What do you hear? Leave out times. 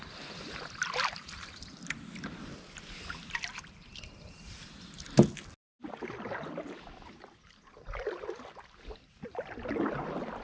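Kayak paddle strokes: the blades dipping and pulling through calm water in soft, irregular swishes and drips.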